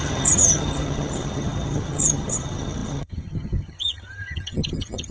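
Wind blowing hard across the microphone with a few high, thin bird chirps. About two and a half seconds in it cuts off abruptly to a quieter track of bird calls: a couple of short whistled notes and a quick trill.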